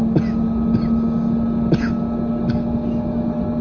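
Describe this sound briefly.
Alstom RegioCitadis tram heard from inside while running: a steady drive hum with a faint whine that creeps up in pitch, and irregular clicks and knocks from the wheels on the track, a few of them sharper with a brief hiss.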